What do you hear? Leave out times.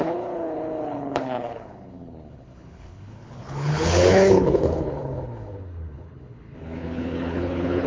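Volkswagen Golf engines and exhausts revving and accelerating. A few rev blips come first.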